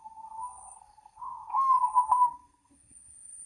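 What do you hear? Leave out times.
Caged zebra dove (perkutut) cooing.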